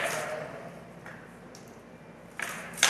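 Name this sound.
sword strikes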